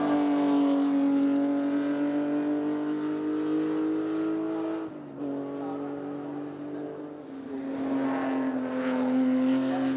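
Ferrari 250 GTO's V12 engine running hard at high revs on track, its pitch climbing slowly, then dropping sharply with a short dip in level about five seconds in, as at a gear change, before pulling again and growing louder as the car passes close near the end.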